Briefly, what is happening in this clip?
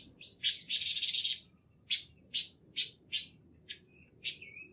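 Silver-eared mesia (panca warna) singing.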